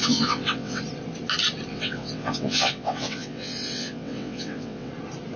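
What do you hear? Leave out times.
Close-up eating of noodle soup: wet slurping and chewing sounds, with scattered sharp clicks of a plastic spoon and chopsticks against a plastic bowl.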